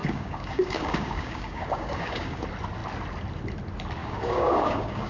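Swimming-pool water splashing and sloshing as two kids wrestle in it, with a few sharp splashes and one louder burst just before the end.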